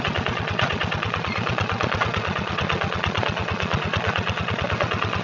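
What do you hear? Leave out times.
Kubota RD85 single-cylinder diesel engine of a two-wheel walking tractor running steadily under load while ploughing a flooded rice paddy, with a fast, even beat of firing strokes.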